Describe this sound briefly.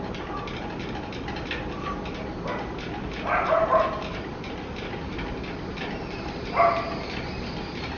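Dog barking.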